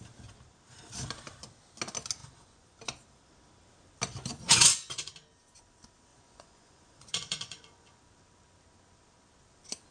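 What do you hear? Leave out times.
Vintage stainless steel coffee percolator being taken apart by hand: its lid, spreader cover and basket come off, giving scattered metal clinks, knocks and scrapes.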